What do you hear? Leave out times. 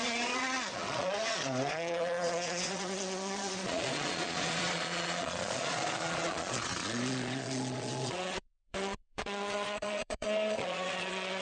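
Rally car engines on a gravel stage as cars slide past in turn.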